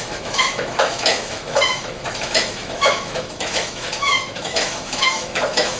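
Myon humanoid robot walking backwards: with each step its leg joints give a short pitched whine together with a click or knock, about one to two a second in a steady rhythm.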